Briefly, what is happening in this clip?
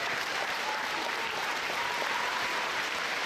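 Large arena crowd applauding steadily, with a few drawn-out cheers above the clapping.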